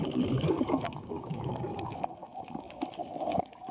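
Muffled rushing and gurgling of water against a camera held underwater, uneven in level and dipping a little past halfway, with scattered sharp clicks.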